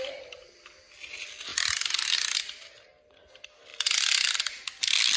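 Pull-back toy car motors being wound: three bursts of rapid ratcheting whirr as the cars are dragged backward over the floor, the second and third close together near the end.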